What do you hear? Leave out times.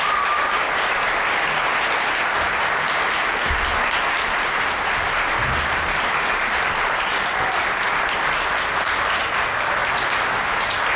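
Audience applauding.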